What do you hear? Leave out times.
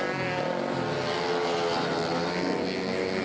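Several race-tuned automatic scooters revving hard as they lap the circuit. Their engine notes overlap, rising under acceleration and falling away as they pass.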